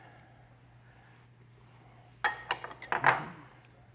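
A metal spoon clinks a few times against a glass bowl and a ceramic plate as sauce is spooned out, the clinks falling about halfway through. A faint steady hum sits underneath.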